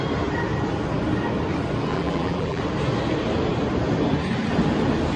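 A steady low rumble of noise with no distinct events.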